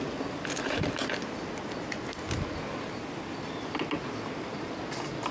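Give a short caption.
Scattered light clicks and taps of multimeter probes and hands working on a powered active speaker's amplifier boards, over a steady faint hiss.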